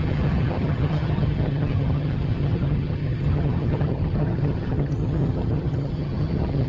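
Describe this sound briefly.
Passenger train running at speed, heard from an open coach window: a steady low rumble of wheels on rail.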